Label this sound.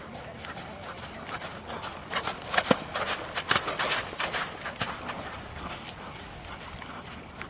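horse hooves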